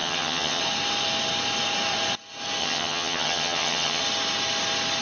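Fire apparatus running hard, its engine driving the pump that supplies the hose lines: a loud, steady roar with a steady tone over it. It cuts out for a moment about two seconds in.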